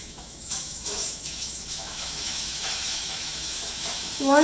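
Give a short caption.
Soft rustling of yarn being handled and tied by fingers, a faint hiss with a few light rustles.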